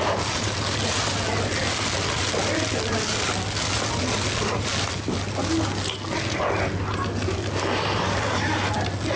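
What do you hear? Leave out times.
Close-up chewing and wet mouth sounds of someone eating soft chocolate lava cake, with the crinkle of thin plastic gloves as the cake is pulled apart.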